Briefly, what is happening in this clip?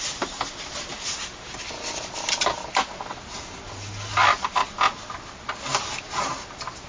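Cardstock being scored and handled on a scoring board: a stylus scraping along the grooves, card sliding and rustling, and a few sharp clicks and taps.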